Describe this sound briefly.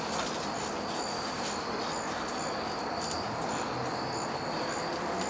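Insects chirping.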